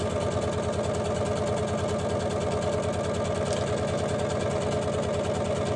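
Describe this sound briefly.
Electric sewing machine running at a steady speed, straight-stitching through two layers of cotton fabric and cotton batting. A rapid, even chatter of needle strokes goes on without a pause.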